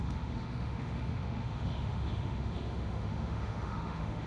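Steady low outdoor rumble, with a single sharp click just after the start and a few faint high chirps.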